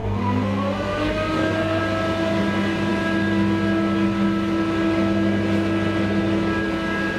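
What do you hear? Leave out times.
Traction elevator setting off.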